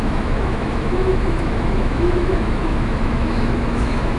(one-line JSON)
{"title": "Taipei Main Station, Taiwan - On the platform", "date": "2013-10-08 07:03:00", "description": "Toward the platform, Train passes, Train arrived\nStation broadcast messages, Zoom H4n+ Soundman OKM II", "latitude": "25.05", "longitude": "121.52", "altitude": "19", "timezone": "Asia/Taipei"}